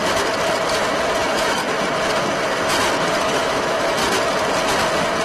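Engine of a rail patrol vehicle running steadily as it travels along the track, with a constant whine over the running noise.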